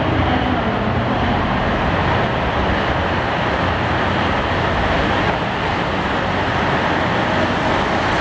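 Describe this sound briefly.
JR Hokkaido KiHa 183 series diesel multiple unit pulling slowly into a station platform, its diesel engines running and the cars rolling steadily past.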